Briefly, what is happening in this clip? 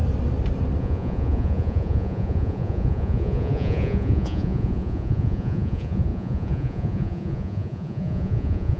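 Steady low rumble of engine and tyres heard inside a Suzuki Ertiga's cabin while it drives along a town street.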